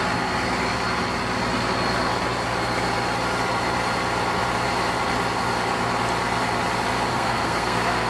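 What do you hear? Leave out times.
Boat motor running steadily under way, over a constant rushing noise.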